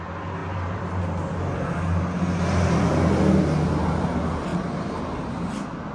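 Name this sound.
vehicle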